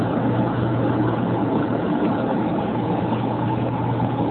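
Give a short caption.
A car idling, heard from inside its cabin: a steady low hum with an even hiss above it.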